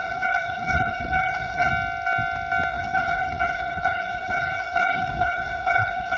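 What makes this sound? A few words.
train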